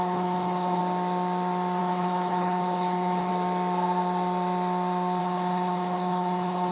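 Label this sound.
hum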